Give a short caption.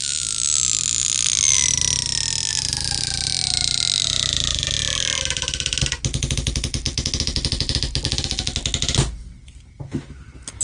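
Stretch-release battery adhesive strip being pulled out from under an iPhone 16 Pro battery.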